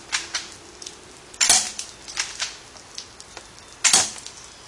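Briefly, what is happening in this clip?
Airsoft Beretta Storm rifle shooting at aluminium cans.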